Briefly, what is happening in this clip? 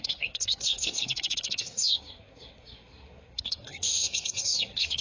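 European goldfinch singing.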